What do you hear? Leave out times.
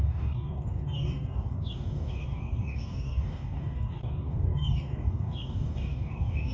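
Outdoor ambience of songbirds chirping over and over, short repeated notes, over a steady low rumble.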